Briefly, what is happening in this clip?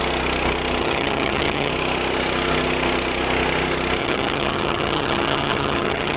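Walk-behind tractor's single-cylinder engine running steadily under load, driving a rotary mower attachment through tall grass.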